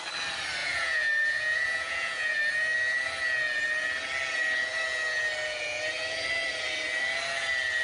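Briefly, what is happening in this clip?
Electric polisher with a foam pad running against a plastic headlight lens, a steady whine that wavers slightly as the pad is pressed and moved.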